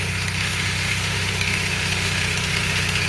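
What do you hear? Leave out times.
Small crawler tractor's engine running steadily under load while pulling a plough.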